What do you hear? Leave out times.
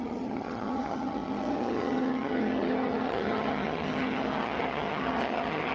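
Japanese auto race motorcycle engine running hard through a turn and down the straight.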